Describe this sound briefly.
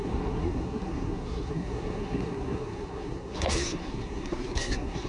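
Waves washing and breaking over jetty rocks, a steady low rumble of surf, with a few sharp clicks.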